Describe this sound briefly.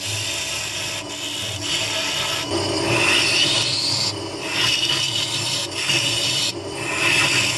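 Scattered clicks and knocks of a chuck key tightening a lathe chuck on a bird cherry blank.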